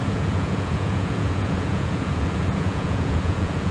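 Steady rushing noise with a low hum: a Boeing jet airliner's engines idling and its air system, heard from inside the aircraft on the ground.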